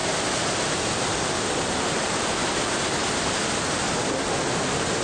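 Kuthumkal waterfall and the flooded river below it: a loud, steady rush of water. The falls and river are in heavy spate, swollen by water released from an opened dam after heavy rain.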